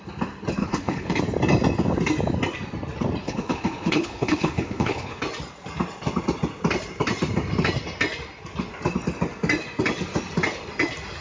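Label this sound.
train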